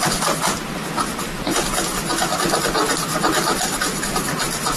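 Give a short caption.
Wooden stylus scratching the black coating off a scratch-art sheet: quiet, quick little scratching strokes, with a few short pauses.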